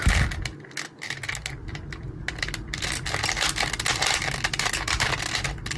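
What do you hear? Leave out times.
A 19-year-old Rubik's brand 3x3 cube being turned by hand during a solve, with a run of quick, irregular plastic clicks and clacks as the layers turn. The cube turns stiffly and is very loud, as an old, worn cube can be.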